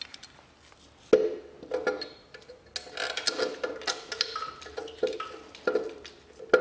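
An alternator being fitted to its engine mounting bracket: irregular metal-on-metal knocks and clanks with brief ringing, as the alternator housing is worked into place. A sharp knock about a second in, then a busy run of knocks and a loud cluster of clanks near the end.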